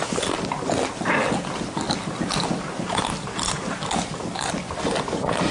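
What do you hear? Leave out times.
Close chewing of a whole giant water bug.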